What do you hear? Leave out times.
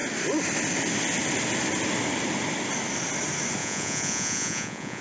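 A person blowing hard through fingers pinched into a diamond shape, a steady rush of breath aimed as a jet of air at campfire embers to fan the fire.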